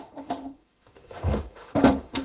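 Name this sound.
handling noise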